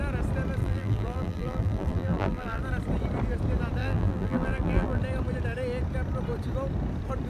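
Strong wind buffeting the microphone on a moving motorcycle, a heavy, steady rumble, with a man talking over it.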